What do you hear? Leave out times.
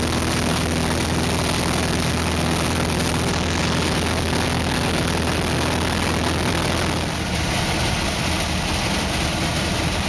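Clipped-wing Piper Cub's piston engine running at takeoff power through the takeoff roll and climb-out, with rumble and wind noise heard from the cockpit.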